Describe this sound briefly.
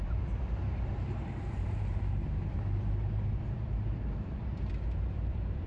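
Steady low rumble of a sightseeing bus driving through city traffic, heard from its upper deck, with passing road traffic mixed in.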